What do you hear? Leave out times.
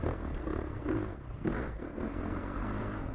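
Dirt bike engine being ridden hard, heard from on the bike.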